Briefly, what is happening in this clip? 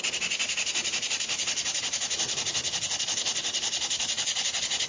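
240-grit sandpaper rubbed quickly back and forth by hand over a steel axe head, a steady scratchy rasp of light strokes that strips the patina and bluing down to bare metal.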